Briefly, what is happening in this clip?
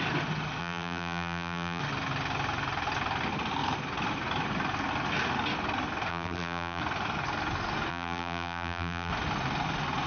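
Kubota M9540 tractor's diesel engine running steadily as it pulls a disc plough through the soil.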